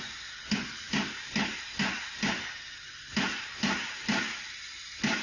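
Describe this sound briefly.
Steady high-pitched hiss of outdoor ambience.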